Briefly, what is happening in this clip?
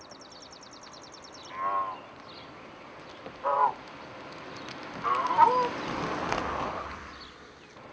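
Recorded cow moos played as a custom car horn from an Adafruit sound board through an amplifier and a loudspeaker fitted to an electric car.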